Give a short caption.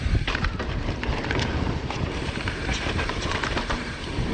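Wind buffeting the microphone over the noise of a Marin Alpine Trail XR mountain bike running down a dirt trail, its tyres rolling and the bike rattling.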